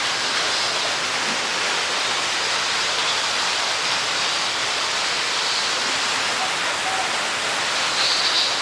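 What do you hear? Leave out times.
Man-made waterfall: a steady, even rush of falling water.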